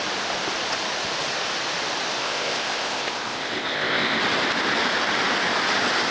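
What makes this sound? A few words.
stream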